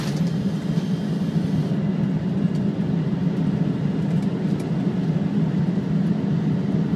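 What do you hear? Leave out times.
Flight-deck noise of a Boeing 747-400 on its landing roll just after touchdown.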